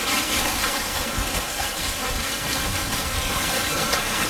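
Dry leaf litter rustling and crackling steadily under a pack of beagles moving about on the forest floor, with short low thumps underneath.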